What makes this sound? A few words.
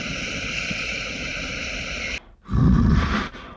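water splash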